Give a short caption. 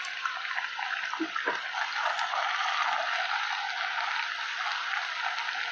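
Onion bondas (gram-flour and idli-batter fritters) deep-frying in hot oil in a kadai, giving a steady crackling sizzle full of tiny pops.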